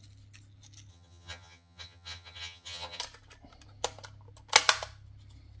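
Scattered small clicks and light scrapes of a dryer timer's metal and plastic parts being handled and fitted back together, with a louder cluster of clicks about five seconds in.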